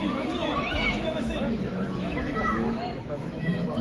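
Indistinct chatter of many spectators' voices overlapping in a sports hall, with no single voice standing out.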